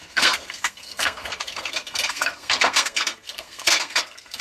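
A Metzeler motorcycle tire being forced by hand over a lubricated wheel rim: its rubber bead creaks and squeaks against the rim in a string of short, irregular bursts, with a few knocks.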